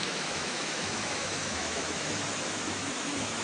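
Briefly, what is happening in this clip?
Steady rush of water from a small waterfall splashing down a rock face and its rocky stream, an even hiss.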